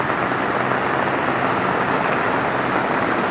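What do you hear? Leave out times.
Heavy rain falling steadily, a dense, even hiss.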